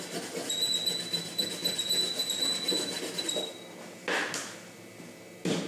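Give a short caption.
Plastic Play-Doh tubs and toy tools handled on a tabletop.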